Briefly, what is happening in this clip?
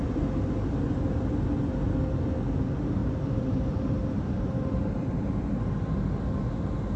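Air blowers of a touch-free automatic car wash running steadily at the blow-dry stage, a deep steady rush with a faint hum.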